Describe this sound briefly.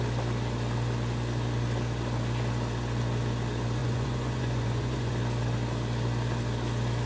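A steady low machine hum that does not change, with a faint even hiss over it.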